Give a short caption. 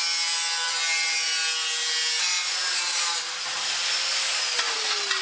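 Angle grinder with a cut-off disc cutting through sheet steel clamped in a bench vise: a steady high whine with the rasp of the cut.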